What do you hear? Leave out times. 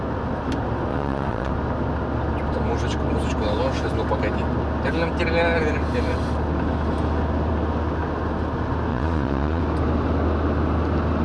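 Cabin noise inside a Renault Kangoo van driving on a rough country road: steady engine and road noise with a low drone.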